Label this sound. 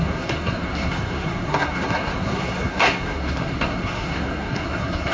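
fuel hose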